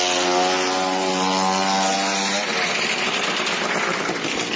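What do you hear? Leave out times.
Two-stroke motorcycle engine ticking over.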